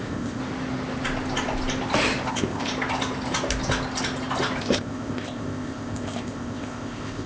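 Boxer dog lapping water from its bowl: a run of quick, wet laps from about a second in to about five seconds in, over a faint steady hum.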